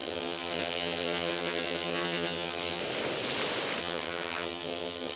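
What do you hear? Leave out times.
A snowboard sliding fast over packed snow, with a steady rushing hiss and wind on the camera microphone, and a few knocks as the board bumps over the rollers.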